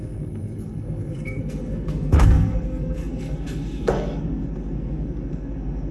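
Garage side door swinging shut with a heavy thud about two seconds in, followed by a lighter knock about a second and a half later.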